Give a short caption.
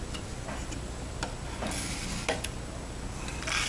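Shotgun shells being handled at a small hand-lever shell-loading press: scattered light clicks and knocks of plastic hulls with brass bases against the press, with a few short rattles.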